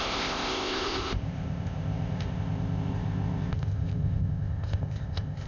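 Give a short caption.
Car being refuelled at a petrol-station pump, with steady pump and forecourt noise and scattered clicks and knocks of the fuel nozzle being handled.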